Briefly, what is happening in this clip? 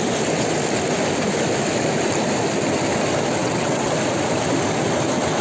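Fast spring-fed mountain stream rushing and splashing over rocks, a steady, unbroken noise of running water.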